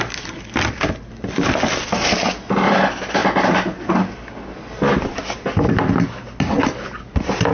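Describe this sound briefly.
Trading-card packs' wrappers crinkling and rustling in bursts with many small crackles as packs are handled and stacked.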